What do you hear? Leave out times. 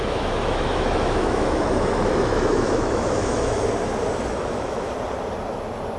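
A passing vehicle.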